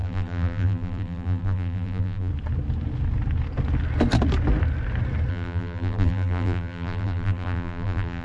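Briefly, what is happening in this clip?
Electric mountain bike rolling fast down a loose gravel trail: tyres crunching over gravel, with steady wind rumble on the action-camera microphone. A few sharp knocks as the bike rattles over bumps.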